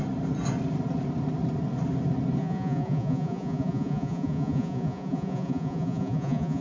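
Steady low drone of laboratory ventilation, with a faint hum and a light click about half a second in.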